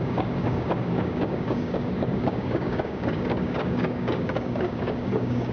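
Metro escalator running: a steady mechanical hum with a fast, irregular clicking clatter over it.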